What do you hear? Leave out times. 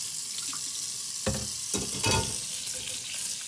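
Kitchen tap running steadily into a metal pot of water while pieces of salted fish are rinsed and swished by hand, splashing. A few short knocks and clatters against the pot stand out here and there.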